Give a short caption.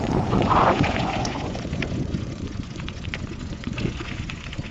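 Crunching and crackling of movement over a gravel road, mixed with wind rushing on the microphone.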